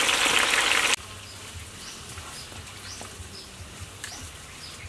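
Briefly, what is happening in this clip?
Breadfruit slices deep-frying in a wok of hot oil.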